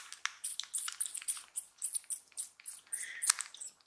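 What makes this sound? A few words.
kitten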